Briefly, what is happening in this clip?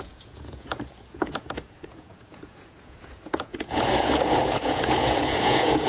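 Hand-cranked rotary drum grater grinding walnuts.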